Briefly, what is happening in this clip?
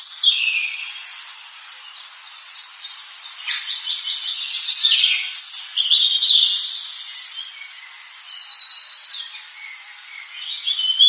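Songbird singing.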